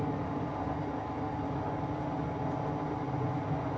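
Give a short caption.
Rebuilt Mazzoni DTM 300 soap plodder running on test: its new electric motor driving through V-belts into the reduction gears, a steady mechanical hum with gear whir.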